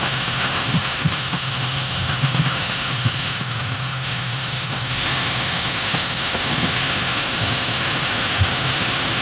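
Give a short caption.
Sliced pork sizzling in oil in a hot non-stick frying pan.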